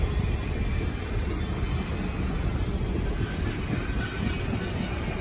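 Union Pacific passenger cars rolling past at close range: a steady rumble of steel wheels on the rails with rapid clicking, and a faint high wheel squeal in the second half.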